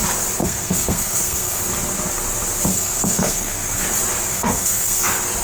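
A hand mixing oil and salt into dry flour in a steel bowl: soft rubbing with scattered light taps and clicks of the hand against the bowl, the loudest tap about three-quarters through.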